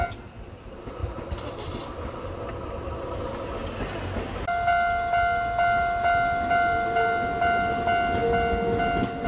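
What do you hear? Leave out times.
A Kintetsu train running past on the track.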